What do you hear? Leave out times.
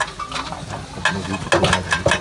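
A fast, irregular run of sharp clicks and scrapes with a metallic ring, from steel cooking utensils being worked by hand.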